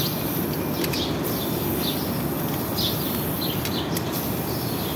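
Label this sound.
aerosol spray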